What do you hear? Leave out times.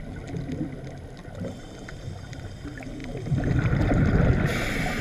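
A diver's Scubapro MK25/S600 scuba regulator heard underwater through four breaths. Each breath is a hiss of air drawn through the regulator and a gurgling rush of exhaled bubbles. Faint scattered clicks fall between the breaths.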